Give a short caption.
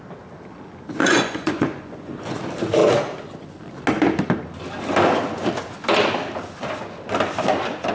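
Small hard objects being handled and set down on a workbench.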